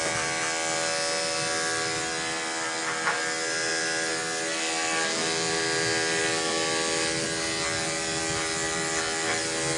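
Corded electric dog grooming clippers running with a steady buzz as they shave heavily matted ear hair. Two light knocks sound under the buzz, about half a second and three seconds in.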